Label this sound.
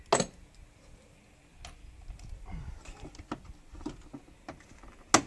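ratchet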